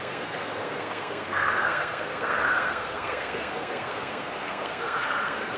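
Steady background hiss, with three short louder sounds about one and a half, two and a half and five seconds in.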